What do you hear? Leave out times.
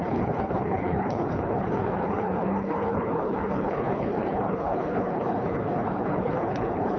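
Go-kart motor heard from the driver's seat while lapping a track, its pitch drifting up and down as speed changes through the corners, over steady running noise.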